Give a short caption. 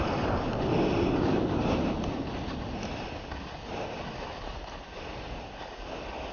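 Skis hissing and scraping over snow at speed, with wind rushing on the microphone.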